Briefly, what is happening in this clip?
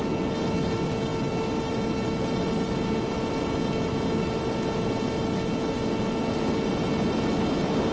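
RC model airplane's motor and propeller running steadily in flight, heard from on board: one held whine that does not change pitch, over a heavy rush of air.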